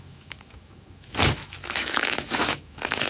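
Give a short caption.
Hands squishing and stretching a large mass of glossy slime, trapped air popping and crackling in quick strings of sharp pops. The pops come in bouts.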